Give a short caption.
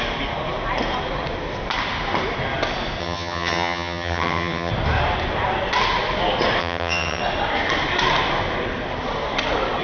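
Badminton play in a large echoing gym.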